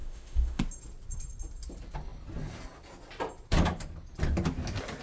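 Light metallic jingling and handling knocks as a closet door is opened, with a louder thump a little under four seconds in.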